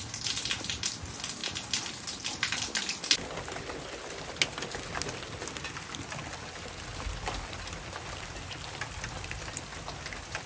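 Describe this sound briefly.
Steady rain falling, with many drops pattering on hard surfaces.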